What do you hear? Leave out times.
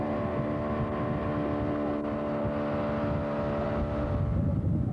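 Tow boat's engine running at steady high speed, a droning hum, with wind buffeting the microphone.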